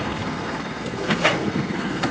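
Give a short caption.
Boat engine idling as a steady low rumble.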